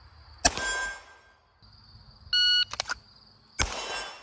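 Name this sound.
pistol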